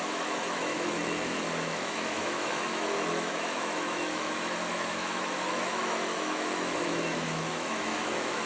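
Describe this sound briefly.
The single-speed 235 W motor of a c.1929 Hoover Model 575 upright vacuum cleaner is running, with the agitator growling on carpet.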